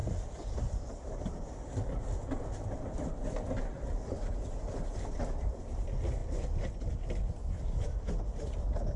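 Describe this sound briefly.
Heavy rumbling wind noise on the microphone.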